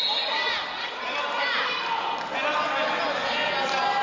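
Voices shouting and calling out in an echoing gymnasium, with a few dull thuds from wrestlers moving on the mat and a brief high squeak at the very start.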